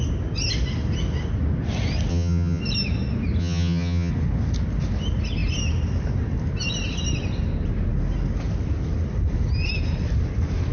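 Small birds chirping in short, high calls every second or few, over a steady low outdoor rumble.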